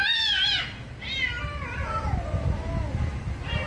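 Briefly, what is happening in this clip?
Cats fighting, yowling.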